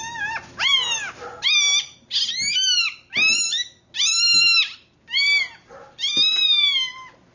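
Newborn Rottweiler puppy crying in a quick series of high-pitched wails, about eight in all, each rising and then falling in pitch, while its tail is being docked with scissors.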